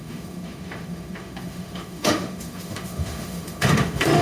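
Kitchen handling noise: three sharp knocks, the loudest about three and a half seconds in, over a steady low hum.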